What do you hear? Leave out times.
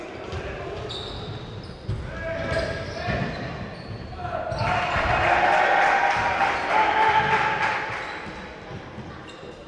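Basketball game sounds in a large, echoing sports hall: the ball bouncing on the wooden court, with voices calling out on and around the court.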